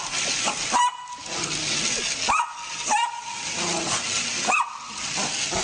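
Small curly-coated dog barking and yelping excitedly in sharp, high calls, about five of them, over a steady hiss.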